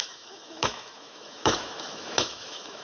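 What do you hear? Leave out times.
Hatchet chopping at the base of a small sapling.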